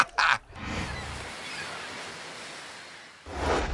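Sea water sloshing and surging: two short splashy bursts at the start, a wash that slowly fades, and a fresh louder surge near the end.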